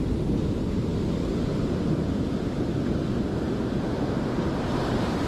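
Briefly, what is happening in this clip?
Ocean surf breaking and washing up the beach, with wind buffeting the microphone as a steady low rumble.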